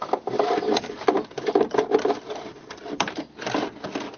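A flexible plastic strip and a cable being pushed through a rubber wiring boot, making irregular scraping, rubbing and clicking.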